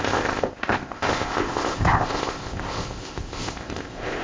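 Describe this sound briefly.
A pressed baking soda cake crushed between bare hands.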